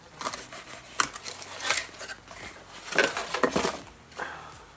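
Handling noise as a small electric fan motor is taken out of a cardboard box: a few sharp knocks and clicks, then a spell of rustling and knocking about three seconds in.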